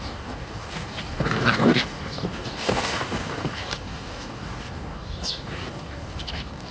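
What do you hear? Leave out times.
San'in Shiba puppy vocalizing in short bursts while it runs about.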